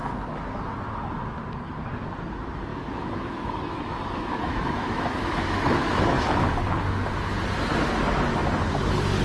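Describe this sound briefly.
Street traffic: several vehicles pass one after another, the noise swelling and fading.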